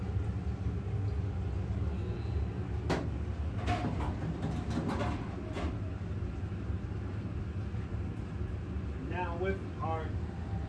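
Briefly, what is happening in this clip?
A steady low hum like a running ventilation fan, with a couple of sharp clicks and brief snatches of voices.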